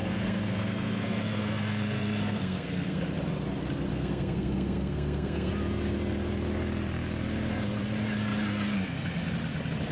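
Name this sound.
ATV engine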